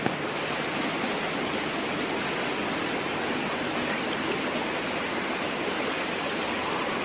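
Steady rushing of flowing stream water, an even wash with no breaks.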